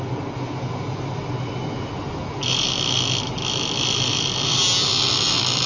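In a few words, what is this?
electric toothbrush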